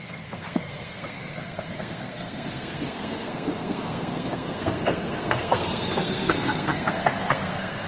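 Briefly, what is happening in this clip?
15-inch-gauge miniature steam locomotive drawing its coaches into the platform.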